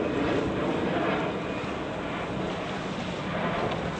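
Wind buffeting the microphone over choppy water, a steady rushing noise with water sloshing underneath.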